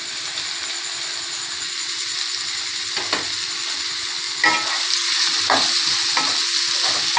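Button mushrooms sizzling in oil in a frying pan as they go in with the onion and tomato, with a spatula scraping and knocking against the pan as they are stirred, the knocks coming every second or so from about halfway through.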